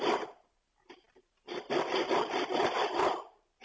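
A hand tool rasping and scraping into the end of a wooden stick in rough strokes. There is one long spell of cutting in the middle, with a short one at the start and another near the end.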